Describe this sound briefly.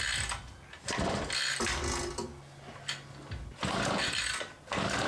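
The 49cc go-kart engine being pull-started: about four short tugs on the recoil starter cord.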